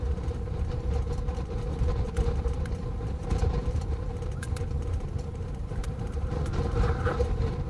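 Vehicle engine idling: a steady hum over a low rumble, with a few faint clicks.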